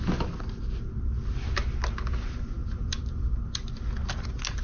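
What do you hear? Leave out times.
Scattered light clicks and taps of test leads, wires and a receptacle being handled with gloved hands, over a steady low hum.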